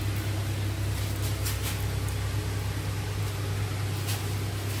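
A steady low machine hum with a light hiss over it, unchanging throughout.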